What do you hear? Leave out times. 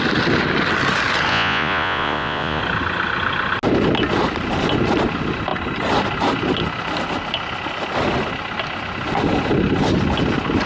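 Kubota M6040SU tractor's diesel engine running under load as it pulls a loaded trailer through mud, with scattered knocks and clunks throughout.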